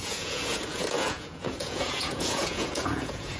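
A sewing machine being pulled out of its white polystyrene foam packing: foam and plastic scraping and rustling in several uneven bursts, loudest about half a second in.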